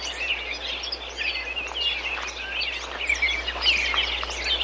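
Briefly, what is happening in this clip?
A chorus of small birds chirping and twittering continuously, many short high calls overlapping, over a faint low hum.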